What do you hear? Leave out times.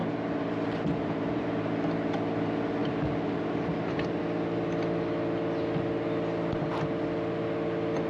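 Steady machine hum with several even tones, with occasional sharp clicks and knocks from work on metal fittings.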